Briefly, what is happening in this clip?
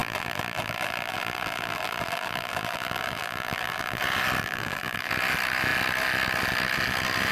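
Cordless impact tools, a Milwaukee 2753 Fuel impact driver and a Bosch IWBH182 impact wrench, hammering lag bolts down into a wooden board with a loud, continuous rattle of impacts.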